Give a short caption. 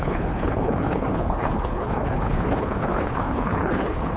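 Loud, steady wind rushing over the camera microphone during a tandem parachute descent under an open canopy.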